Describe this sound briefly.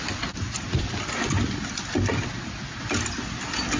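Roll of chicken wire being handled and unrolled across a wooden frame: light metallic jingling with irregular clicks and taps.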